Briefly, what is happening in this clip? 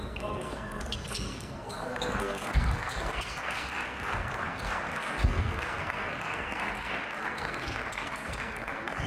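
Table tennis balls clicking off bats and tables during rallies in a large sports hall, over a steady murmur of voices from the hall.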